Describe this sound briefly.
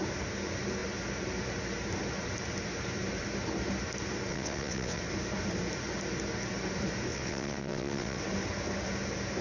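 Cab noise of an E652 electric locomotive on the move: a steady hum with wheel-on-rail rumble and scattered clicks.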